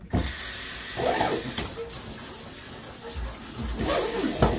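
Kitchen faucet turned on about a third of a second in, water running steadily into a stainless-steel sink, with a few knocks of dishes handled in the sink.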